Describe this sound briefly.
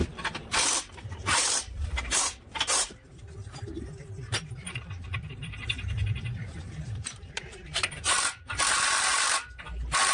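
Metal parts and tools clinking.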